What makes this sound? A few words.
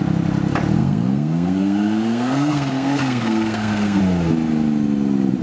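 car engine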